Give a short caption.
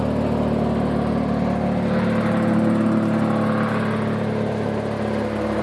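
Kohler Command Pro 25 air-cooled V-twin engine on a Vermeer BC625A wood chipper running steadily at speed.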